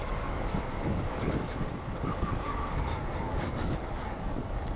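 Yamaha YBR125G's single-cylinder engine running steadily while the motorcycle cruises down the road, mixed with wind noise on the microphone.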